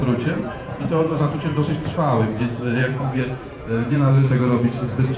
The biggest battle of Napoleon's east campaigne which took place in Warmia region (former East Preussia).